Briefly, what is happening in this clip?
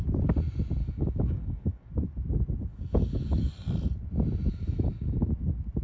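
Loud, uneven low rumble on the microphone.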